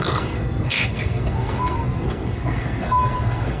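Supermarket checkout barcode scanner giving a few short, high, steady beeps as the cashier scans groceries. A short, sharp noisy burst comes about a second in.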